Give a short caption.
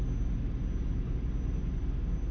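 Semi-truck driving, heard from inside the cab: a steady low rumble of engine and road noise.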